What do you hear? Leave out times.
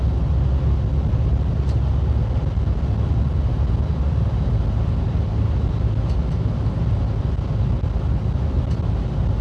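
Steady low rumble inside an MCI D4505 motorcoach cruising at highway speed: the coach's engine drone and tyre and road noise, heard from the passenger cabin, with a few faint ticks now and then.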